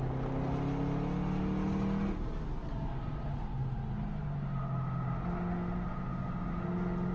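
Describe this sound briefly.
Car engine heard from inside the cabin at track speed, its pitch climbing steadily under acceleration.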